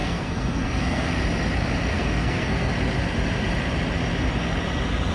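Steady low rumble and hum of background noise on a Shinkansen station platform, with a faint steady high whine.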